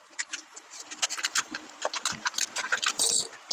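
A sticker pack's packaging being opened by hand: a run of small crackles and rustles that grows busier, with two louder rustles near the end.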